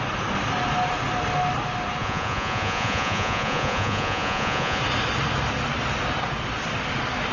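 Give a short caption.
Steady city street traffic heard from above: buses and trams running along the street below with a continuous low rumble.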